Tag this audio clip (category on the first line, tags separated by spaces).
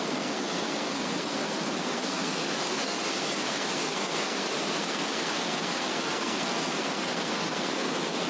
Soundscapes > Other
gusts howling wind wind-chimes